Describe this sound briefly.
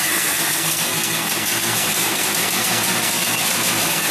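1971 Yamaha CS200 two-stroke twin-cylinder engine running steadily on choke, just started after sitting for years.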